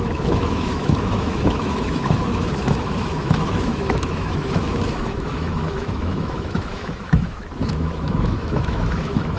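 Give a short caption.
Steady wind rumble on the microphone, with water splashing along the hull of a moving kayak and a few small knocks.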